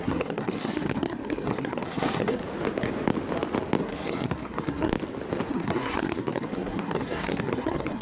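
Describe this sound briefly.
Aerial display fireworks going off in a dense, continuous barrage: many loud bangs in quick succession with no pause.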